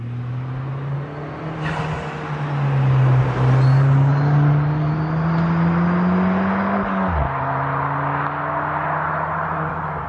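Ford Fiesta ST hot hatch driving past under power: its engine note climbs steadily as it comes closer and gets louder. It drops sharply as the car passes about seven and a half seconds in, then holds a lower note as it moves away.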